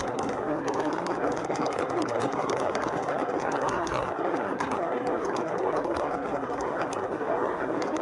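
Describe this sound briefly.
Wind rushing over the microphone of a camera mounted on a road bike on the move, a steady roar with frequent small ticks and rattles from the road surface.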